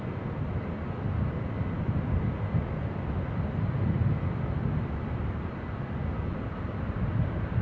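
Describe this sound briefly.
Steady low rumble inside a Boeing 757-300's cabin as the airliner taxis to the gate after landing, with a faint steady high tone over it.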